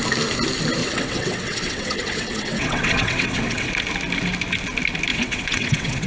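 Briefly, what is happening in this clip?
Scuba regulator breathing picked up underwater: hissing inhalations and several rushes of exhaled bubbles.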